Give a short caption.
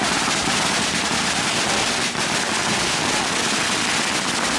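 A long string of firecrackers going off in a dense, rapid, continuous crackle of pops.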